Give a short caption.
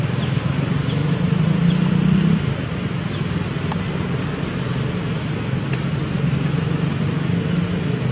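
Outdoor ambience.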